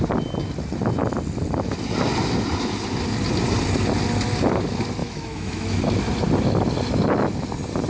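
Heavy diesel engines of a Caterpillar 345 hydraulic excavator and a Mercedes-Benz Actros four-axle dump truck running while rock is loaded, with repeated clatter and knocks of rock landing in the steel tipper body. A few short warning beeps near the start.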